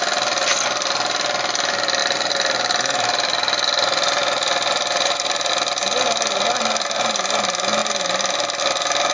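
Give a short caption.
An engine running steadily, a constant hum with several held tones that does not change.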